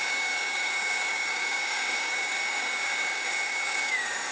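Electric heat gun running steadily, a motor-and-fan whir with a high whine, blowing hot air onto a kinked PEX-B pipe. The whine drops slightly in pitch about four seconds in.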